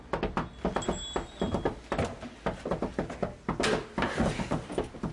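Rapid knocking and rattling at a wooden front door, with a small hanging bell ringing briefly about a second in.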